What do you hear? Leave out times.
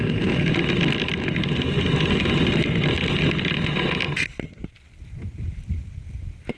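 Dog sled gliding through deep powder snow.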